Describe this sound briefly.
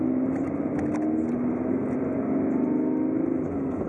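Car engine and tyre noise from a car driving along a town street.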